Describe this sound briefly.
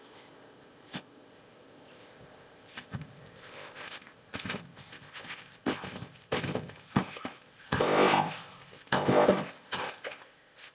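Chunks of packed dried manure being pried loose with a metal bar and dropped into a metal bucket.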